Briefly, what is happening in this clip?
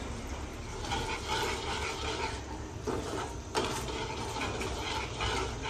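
Chopsticks stirring a thick chilli-and-tomato sauce simmering in a metal wok on a gas stove, with a few sharp taps of the chopsticks against the pan.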